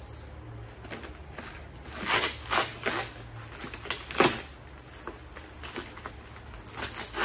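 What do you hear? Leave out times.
Plastic stretch wrap crinkling and tearing in irregular bursts as it is pulled off a wrapped hydraulic pump unit.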